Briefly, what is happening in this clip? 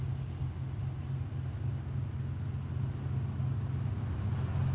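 GE diesel-electric locomotive hauling a stone freight train, its engine drone growing louder as it approaches.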